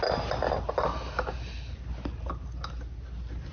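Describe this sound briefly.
Small metal clicks and taps, scattered.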